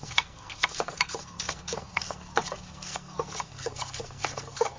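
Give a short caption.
Hand food preparation: a dense, irregular run of sharp knife clicks and taps as lemongrass is sliced and shallots and turmeric are peeled.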